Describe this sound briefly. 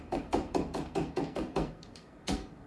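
Sharp taps and clicks of a painting tool striking a wall panel during mural painting.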